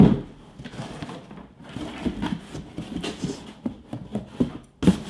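Corrugated cardboard shipping box being folded shut by hand: a sharp thump just after the start, then rustling and scraping of the cardboard flaps with light knocks, and another thump about four and a half seconds in.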